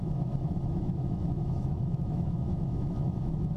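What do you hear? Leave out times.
Steady cabin drone of a Boeing 777-300ER in level flight, the hum of its GE90 engines mixed with the rush of air past the fuselage. It holds an even low rumble with a faint steady whine above it.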